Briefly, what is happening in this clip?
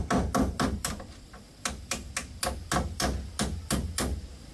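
Claw hammer nailing corrugated roofing sheet down onto the wooden rafters.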